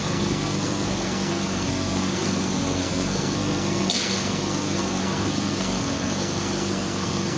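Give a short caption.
Steady machine hum with a low drone that wavers in strength, and a few faint clicks.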